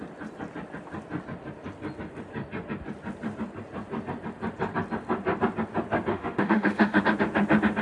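Steam locomotive hauling a train, its chuffing exhaust beating in a fast, even rhythm that grows steadily louder.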